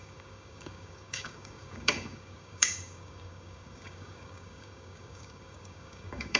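Metal tongs turning boiled chicken in a pot of broth: wet squishing and sloshing, with a few sharp clinks of the tongs against the metal pot, the loudest about one and a half and two and a half seconds in. A steady low hum runs underneath.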